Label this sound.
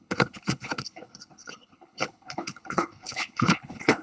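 kitten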